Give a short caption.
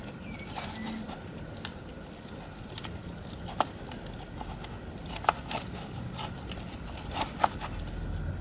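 Pineapple-covered 2x2 puzzle cube being twisted by hand: faint scraping and rustling of the rough pineapple skin as the chunks turn, with scattered sharp clicks.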